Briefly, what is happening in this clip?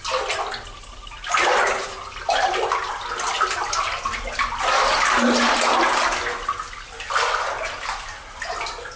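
A person wading through cold, knee-deep water in a flooded mine tunnel: each stride sloshes and splashes.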